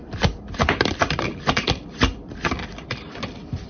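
A tarot deck being shuffled overhand by hand: a quick run of card slaps and flicks, busiest in the first two seconds and thinning out near the end.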